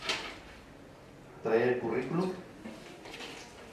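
A short burst of a person's voice about halfway through, the loudest sound. Around it are light handling noises, like papers and envelopes being moved on a table.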